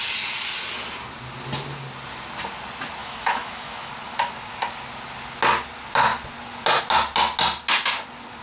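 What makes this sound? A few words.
hammer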